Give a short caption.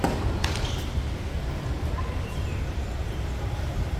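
Tennis ball knocks.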